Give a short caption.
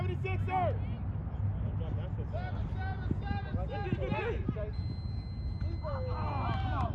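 Several people shouting and calling out across an outdoor football field, over a steady low rumble.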